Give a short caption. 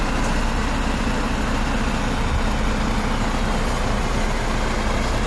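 MAN TGX 26.440 truck's straight-six diesel engine idling steadily.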